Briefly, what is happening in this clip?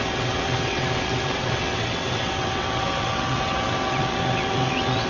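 Water tanker truck's pump running while its roof-mounted water cannon shoots a long jet.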